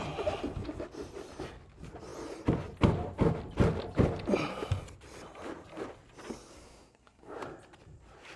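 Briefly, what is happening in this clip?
Taped bundle of copper refrigerant line sets and condensate tube being worked down into conduit.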